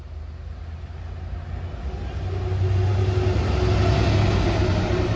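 GBRf Class 66 diesel-electric freight locomotive, with its two-stroke V12 engine, approaching and passing with a low rumble and steady hum. The sound grows to its loudest about three and a half to four and a half seconds in as the locomotive goes by, then eases slightly as the loaded wagons roll past.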